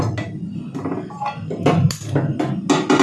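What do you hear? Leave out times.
Metal cooking pot being handled on a gas stove's burner grate: a run of clattering metallic knocks over a steady low hum.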